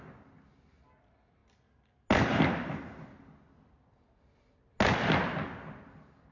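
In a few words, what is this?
firework cake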